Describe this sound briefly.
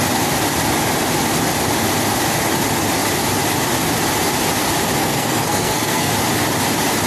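Kutralam waterfall in spate, a torrent of water crashing down onto the rocks and bathing-area railings. It makes a loud, steady, unbroken rushing.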